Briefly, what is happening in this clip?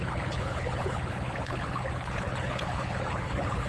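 Shallow stream running and babbling over stones, steady throughout, with a few sharp clicks standing out above it.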